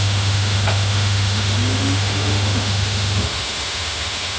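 Oil sizzling in a wok on a gas stove as food fries, under a steady low hum that stops about three and a half seconds in.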